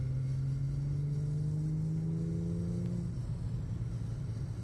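Infiniti G35 sedan's VQ35HR V6 pulling under light acceleration on its quiet exhaust, the engine note rising slowly, then dropping away about three seconds in as the throttle comes off.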